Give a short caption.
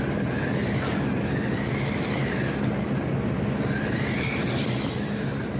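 Motor of a small remote-control car whining in short bursts, its pitch rising and falling again and again as the throttle is worked, over a steady low hum and hiss.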